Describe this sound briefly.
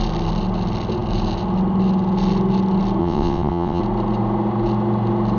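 Four-wheel-drive vehicle's engine running steadily under load as it crawls out of a creek crossing and up a sandy, rocky bank.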